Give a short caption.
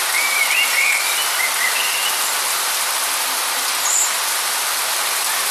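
Steady rain falling as an even hiss, with short bird chirps scattered through it now and then.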